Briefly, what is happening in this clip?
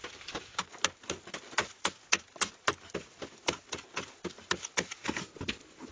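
Hand-tool work in a dug-out earthen chamber.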